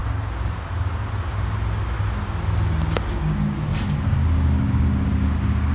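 Steady low mechanical rumble, like an engine or machinery running, with a few sharp clicks about two and a half seconds in, a second later, and just before the end.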